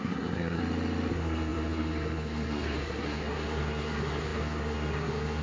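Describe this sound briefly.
Heavy logging truck's diesel engine running, its low drone slowly rising and falling in pitch.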